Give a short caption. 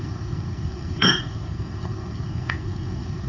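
Plastic spoon clicking against a small glass bowl while a thick henna and turmeric paste is stirred.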